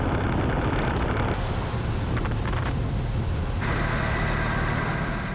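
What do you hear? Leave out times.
BMW R1200C's boxer-twin engine running while riding.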